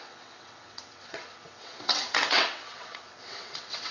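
Small parts and tools being handled on a workbench: a few faint ticks, then a quick cluster of sharp clicks and knocks a little over two seconds in.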